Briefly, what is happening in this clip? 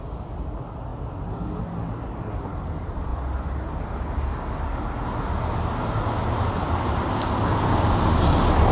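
A passing vehicle.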